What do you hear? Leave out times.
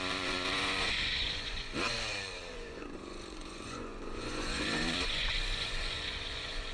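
1996 Suzuki RM250 single-cylinder two-stroke dirt bike engine under way, its pitch climbing and dropping back repeatedly as the rider accelerates, shifts and rolls off the throttle.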